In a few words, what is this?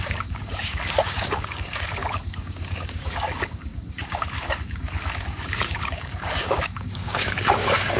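water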